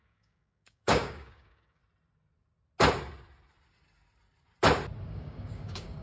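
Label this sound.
pistol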